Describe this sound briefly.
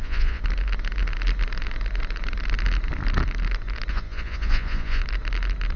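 A car driving steadily along a paved road: continuous engine hum and tyre noise over a low rumble, with the engine note shifting slightly now and then.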